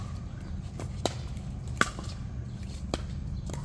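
A ball being hit back and forth in a rally: five sharp pops, the louder near hits about every two seconds with a short ringing ping, fainter far-side hits in between.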